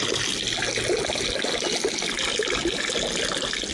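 A person urinating into the reservoir water, a steady splashing trickle.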